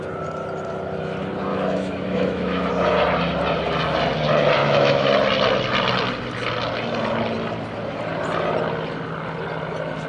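Single-engine propeller fighter plane's piston engine droning as it flies past. The drone grows to its loudest about four and a half seconds in, dropping slightly in pitch as the plane passes, then fades a little.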